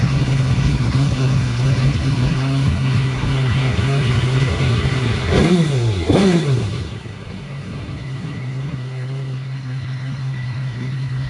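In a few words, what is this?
motorcycle engine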